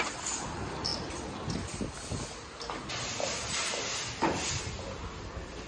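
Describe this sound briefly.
Low rumble of a handheld phone microphone.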